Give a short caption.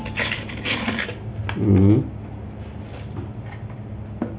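Handling sounds of an air fryer being unpacked.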